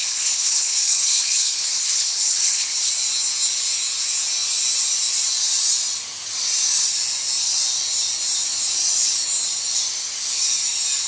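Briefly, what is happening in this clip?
TIG (argon) welding arc hissing steadily as a root pass is laid on low-temperature steel pipe, with a low hum underneath.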